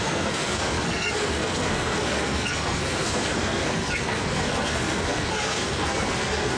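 Freight train cars rolling past at speed: a steady, loud rumble and rattle of wheels on rails, with a short high click about every second and a half as the wheels pass.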